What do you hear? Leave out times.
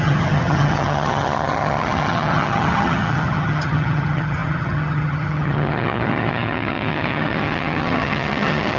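Jet airliner engines at takeoff power: a loud, steady jet noise with low rumble and sweeping changes in tone as the aircraft climbs past.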